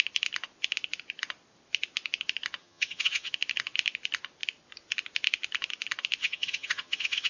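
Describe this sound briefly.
Continuous typing on a QK75N mechanical keyboard with stock HMX Pearl switches on an aluminium plate, no foam, and PBT cherry-profile keycaps: a dense, fast run of keystrokes broken by a few short pauses.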